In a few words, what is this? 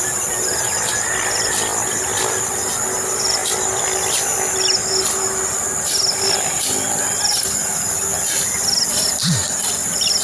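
sickle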